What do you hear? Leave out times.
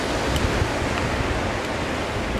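Small surf breaking on a sandy beach.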